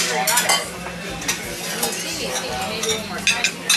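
Restaurant dining-room sound: faint voices of other diners over a steady low hum, with a few sharp clinks of cutlery on a plate near the end.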